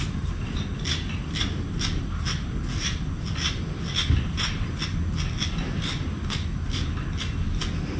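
Hand-stripping of a West Highland white terrier puppy's coat: short raspy swishes about two a second as tufts of soft puppy hair are pulled out in quick strokes. A low steady hum underneath, and one soft thump about four and a half seconds in.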